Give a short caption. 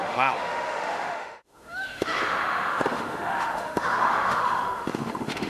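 Tennis match sound: sharp ball strikes and a player's loud grunts and cries.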